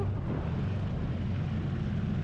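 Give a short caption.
Small two-stroke outboard motor on an inflatable dinghy running steadily under way, with a constant low hum and the hiss of water along the hull.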